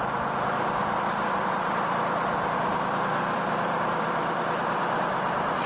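Steady mechanical hum and hiss of locomotives standing at rest, with a brief burst of louder, hissier noise right at the end.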